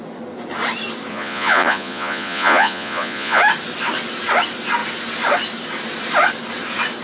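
Melamine foam sponge rubbed back and forth over oil paint coated with beading poppy oil, squeaking on each stroke. The strokes start about half a second in and come roughly once a second, each squeak sliding down in pitch.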